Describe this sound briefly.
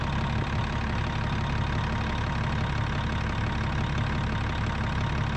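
Diesel engine of a Caterpillar 740 articulated rock truck running steadily at idle, driving the air-conditioning compressor while the A/C system is charged with R134a.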